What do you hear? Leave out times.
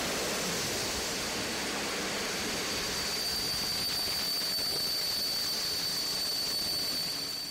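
Intercity passenger train hauled by an electric locomotive passing close at speed: a loud, steady rush of wheels on rails and moving air.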